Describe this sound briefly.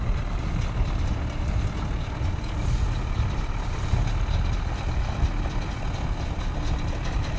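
Belarus MTZ-80/82 tractor's four-cylinder diesel engine running steadily as it pulls a working round baler through the hay windrows.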